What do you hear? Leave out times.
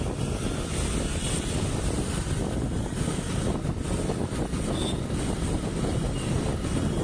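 Street traffic heard from a moving two-wheeler: a steady engine and road rumble, with vehicle horns honking.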